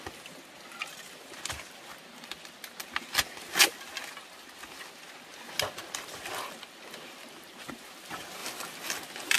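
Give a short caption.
Irregular light snaps and crackles.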